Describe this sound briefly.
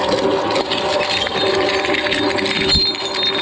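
Twin-shaft shredder running, its hooked cutters crushing green glass wine bottles: a steady motor hum under continuous crunching, cracking and clinking of breaking glass.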